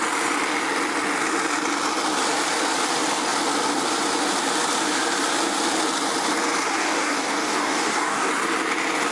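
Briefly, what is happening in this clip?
1920s McCormick-Deering burr mill grinding corn between its two steel discs: a steady, loud mechanical grinding noise.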